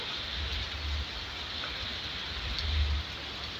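Steady rain falling on wet ground and puddles, an even hiss, with low rumbles coming and going underneath, the strongest about two and a half seconds in.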